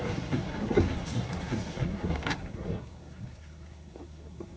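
Water splashing and sloshing against a small plastic boat's hull as the boat is manoeuvred. About two and a half seconds in, it settles to a quieter, faint, steady low hum.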